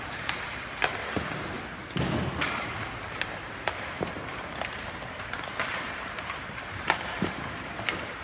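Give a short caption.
Scattered sharp knocks and thuds at irregular intervals, a few much louder than the rest, over a steady background noise.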